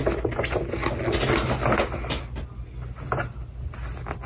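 Magazine pages being turned and handled: faint paper rustling with small scattered clicks.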